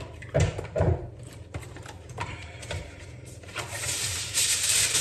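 A few knocks on the worktop in the first second, then foil crinkling loudly as a wrapper is handled and unfolded.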